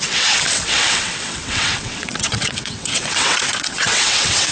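Rustling and crinkling as a small plastic bag of gluten fishing bait and a padded jacket are handled, with a few sharp clicks in the second half.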